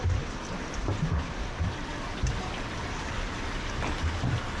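Running water rushing steadily along an aqueduct channel, with scattered low thumps.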